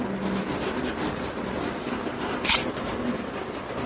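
Chalk writing on a blackboard: faint, short scratching strokes, with one sharper click about two-thirds of the way in.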